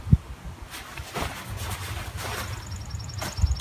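Hiking clothes and gloved hands being handled: soft fabric rustling, with a single dull thump just after the start. A faint, rapid, high-pitched ticking comes in during the second half.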